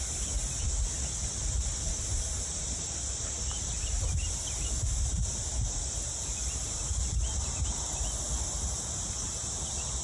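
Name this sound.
golf putt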